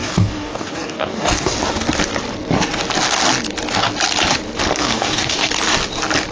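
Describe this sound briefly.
Plastic wrap and packaging of a Topps Platinum football card box crinkling and crackling as hands tear it open and handle it, with many small irregular clicks and rustles.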